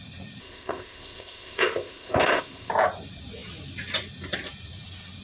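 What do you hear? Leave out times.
Pots, pans and cooking utensils knocking and clinking: about six separate clatters.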